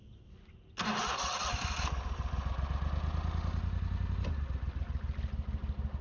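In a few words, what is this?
boat motor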